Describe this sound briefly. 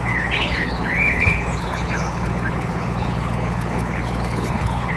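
Mallard ducks quacking in short bursts over a steady low background hum.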